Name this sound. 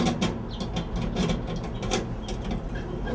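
keys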